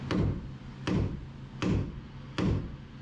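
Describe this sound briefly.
A steady low machine hum with a few scattered knocks.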